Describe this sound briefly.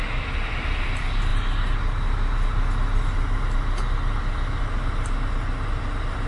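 The truck's 310 bhp turbo Euro 5 diesel engine idling steadily with a low rumble.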